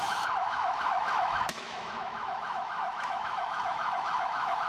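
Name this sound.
siren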